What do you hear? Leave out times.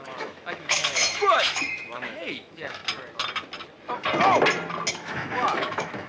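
Short wordless voice sounds mixed with clinks and knocks.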